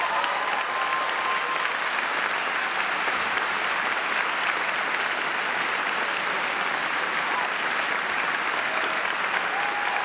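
Audience applauding steadily and densely at the end of a trumpet and piano recital piece, with a faint drawn-out call or whistle from the crowd early on and again near the end.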